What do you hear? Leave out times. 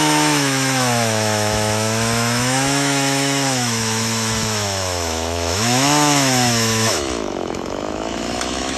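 Stihl MS180C two-stroke chainsaw cutting into a live oak log with a dull chain. The engine's pitch sags and recovers again and again as it bogs under load while barely cutting.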